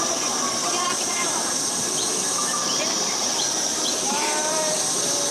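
Outdoor ambience carried by a steady, high-pitched insect drone, with scattered short chirps and a brief gliding call about four and a half seconds in.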